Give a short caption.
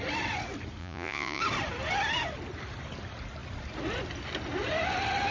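Brushless electric motor of a Traxxas TRX-6 six-wheeled RC crawler (a Castle 1512 2650kv) whining under throttle. Its pitch rises and falls as the speed changes.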